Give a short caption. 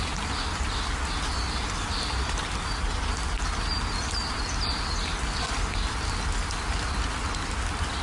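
Steady rain-like hiss with a low rumble, and repeated high chirping that comes and goes in patches.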